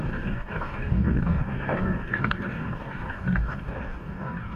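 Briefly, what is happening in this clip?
Wind buffeting the microphone and water rushing along the hulls of a Hobie Tiger Formula 18 catamaran sailing at speed, steady throughout. Scattered small splashes and ticks.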